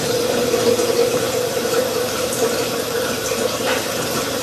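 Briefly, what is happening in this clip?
Water running from a sink tap in a steady stream.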